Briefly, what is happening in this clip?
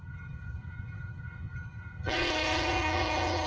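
Union Pacific diesel locomotive's air horn sounding the grade-crossing signal.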